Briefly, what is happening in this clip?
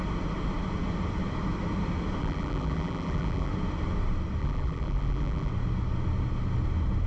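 Steady low road rumble heard from inside the cabin of a moving car.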